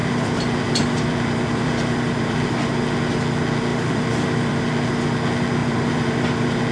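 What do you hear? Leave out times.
Microwave oven running with a steady hum, heating a pumpkin jack-o'-lantern.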